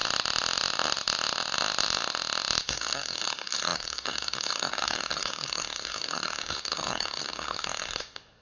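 Wire-feed welder arc crackling and sizzling steadily as a bead is laid. There is a brief break about two and a half seconds in, and the arc cuts off suddenly near the end.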